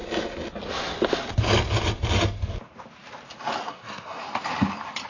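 Utility knife blade cutting through vinyl lino floor covering in a series of short scraping strokes, busiest in the first three seconds and fainter after, with a low rumble about one and a half seconds in.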